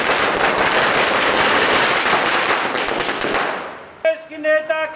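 A string of firecrackers going off in a rapid, continuous crackle of cracks that dies away about three and a half seconds in. Near the end, men start shouting.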